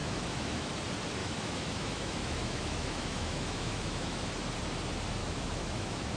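Steady, even rushing noise with no events or changes, like a pink-noise or white-noise ambience bed.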